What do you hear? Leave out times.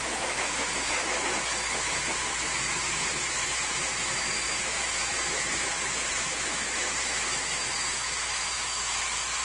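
High-velocity pet dryer blowing air through its hose nozzle onto a dog's coat: a steady whooshing hiss with a thin high whine running through it.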